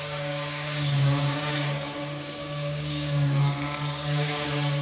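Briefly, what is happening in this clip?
Small electric RC model aircraft flying.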